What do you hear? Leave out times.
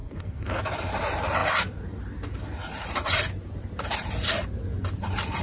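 Steel billhook blade stroked across a sharpening plate to hone its bevelled edge along the straight part.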